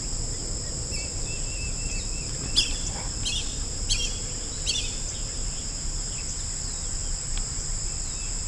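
Steady high-pitched insect chorus droning on two pitches. A bird chirps a few short calls in the first half.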